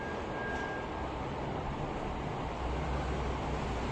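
Steady background rumble and hiss, with a faint thin high tone during the first second and a low hum that swells slightly near the end.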